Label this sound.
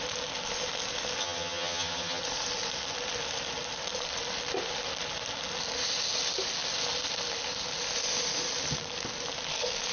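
frying food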